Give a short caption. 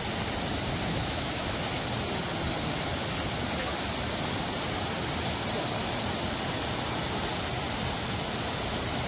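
Waterfall on the Töss river, water pouring steadily over a wide weir into a pool: an even, unbroken rushing of falling water.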